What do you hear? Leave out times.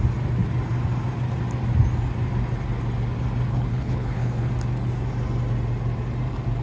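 Nissan Atlas 150 truck engine idling with a steady low hum.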